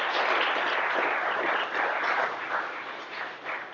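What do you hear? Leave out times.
Audience applauding.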